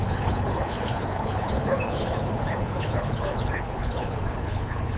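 Birds chirping: many short calls over a steady outdoor hum, with a thin steady whistle during the first two seconds and a brief louder call about two seconds in.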